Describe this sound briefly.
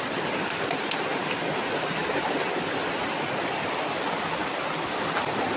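Steady rush of flowing stream water.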